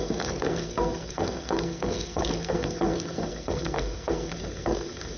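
Wooden spatula stirring and scraping cashews frying in ghee in a metal kadai: irregular taps and scrapes of wood on metal, about two a second, over a faint sizzle.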